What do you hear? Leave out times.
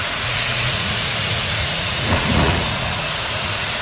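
1927 Vulcan 0-4-0T saddle-tank steam locomotive venting steam.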